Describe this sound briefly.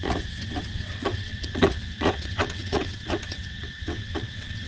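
RC truck's electric motor and two-speed gearbox drivetrain running: a steady faint whine over a low hum.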